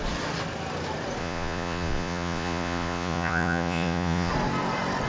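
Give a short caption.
Busy street background: a steady hum of road traffic with faint voices of people nearby.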